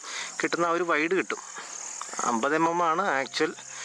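A man speaking in two short stretches, over a steady high-pitched insect drone.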